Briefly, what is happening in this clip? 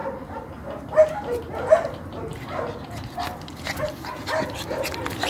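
Puppy whimpering in a run of short, high cries, with a few sharper yips, two of them in quick succession late on.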